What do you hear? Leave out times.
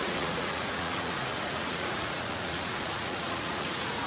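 Steady, even hiss with no clear tones or strikes.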